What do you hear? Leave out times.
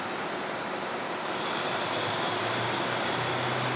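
KiHa 183 series diesel multiple unit (North Rainbow Express) pulling out of a station.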